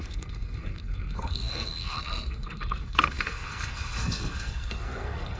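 Daiwa N'Zon feeder spinning reel being cranked against a strong fish, with rapid clicking and whirring from the reel's mechanism and a sharp click about three seconds in.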